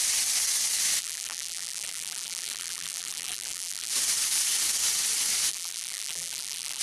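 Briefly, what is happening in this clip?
Rice and red lentils sizzling in a nonstick pan while being stirred with a spatula: a steady frying hiss with faint scrapes.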